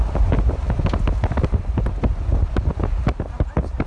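Wind buffeting the microphone in a heavy low rumble, with a rapid, irregular run of sharp knocks and rattles.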